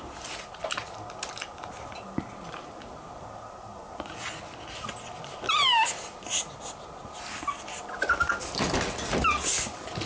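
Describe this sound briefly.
Pug puppy whining.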